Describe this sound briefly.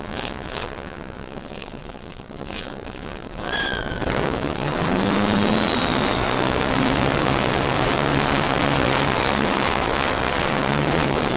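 Air rushing past a camera mounted under a radio-controlled model airplane in flight, together with the plane's motor and propeller.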